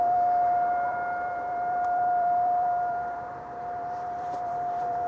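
Distant Federal Signal STL-10 outdoor warning siren sounding one steady tone, swelling and fading about every two and a half seconds as its rotating head sweeps past.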